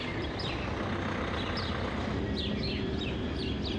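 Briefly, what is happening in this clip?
Heavy storm surf breaking against the harbour wall as a steady rush of noise.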